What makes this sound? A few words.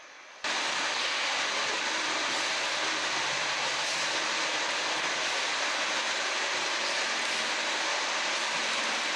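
noise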